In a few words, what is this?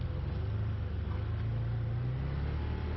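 UTV engine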